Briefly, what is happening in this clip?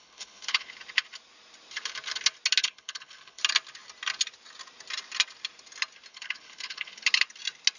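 Hand screwdriver turning screws into the perforated metal top cover of a Heathkit SB200 amplifier: a run of irregular small metallic clicks and ticks as the screws are driven home.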